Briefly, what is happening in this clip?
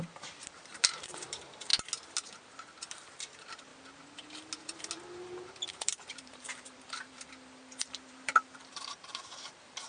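Hand work on a plywood panel.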